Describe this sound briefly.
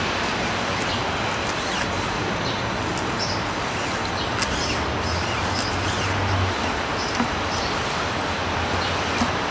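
Steady outdoor background of road traffic, a rumble and hiss.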